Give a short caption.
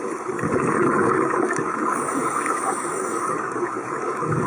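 Scuba regulator breathing underwater.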